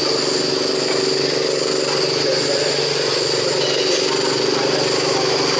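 Steady drone of forest insects such as cicadas and crickets, with a high chirp pulsing about once a second over a low, even hum.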